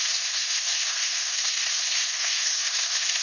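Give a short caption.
Scored pork belly frying in a pan, the fat sizzling with a steady hiss.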